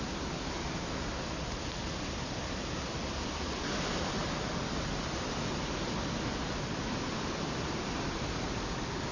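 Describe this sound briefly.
Surf breaking on a rocky shore, heard as a steady rush of noise mixed with wind on the microphone.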